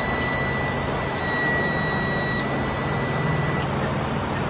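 Signal level meter giving its audible alignment tone while a TV antenna is aimed: a steady high beep-tone that tracks the received signal. It cuts off shortly before the end, over a steady low rumble.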